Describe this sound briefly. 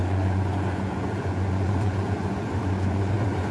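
Kubota combine harvester's diesel engine running steadily under load, a constant low hum over the noise of its cutting header and threshing machinery. It is cutting slowly with the header lowered to pick up lodged rice.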